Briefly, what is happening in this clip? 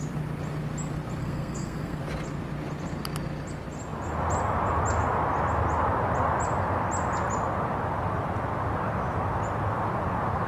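Birds chirping: many short, high, falling chirps.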